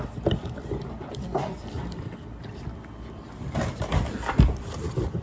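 A large mastiff licking and eating ice cream from a plastic bowl: irregular wet smacks and lapping clicks, with one heavier thump a little before the end.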